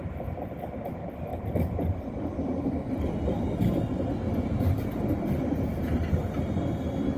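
Low-floor electric tram running past on grass-covered track: a steady rumble of wheels on rails that grows louder as the tram draws level.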